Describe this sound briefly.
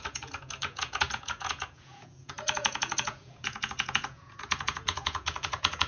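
Computer keyboard being typed on quickly: rapid runs of clicking keystrokes in bursts, with short pauses between them.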